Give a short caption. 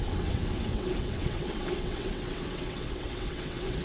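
Rondo Ruut AL1 gravel bike rolling at speed: steady tyre hum and rumble with wind on the microphone.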